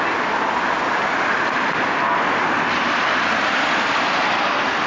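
Steady city street traffic noise, with one short, loud horn toot near the end.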